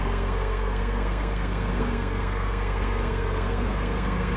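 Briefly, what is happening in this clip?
International Harvester 1066 tractor's six-cylinder diesel engine running steadily after its first start following a winter of sitting.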